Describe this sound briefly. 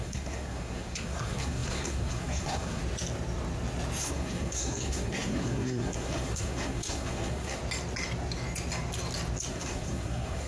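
Metal spoon clinking and scraping in a stainless steel bowl of barley bibimbap, with close-up chewing between spoonfuls.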